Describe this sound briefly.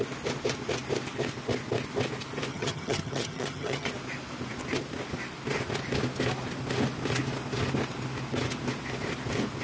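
Knife chopping onion and tomato on a hard countertop.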